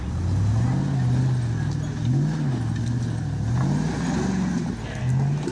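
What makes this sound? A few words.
jeep engine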